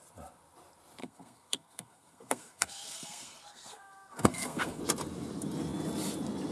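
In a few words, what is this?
sliding door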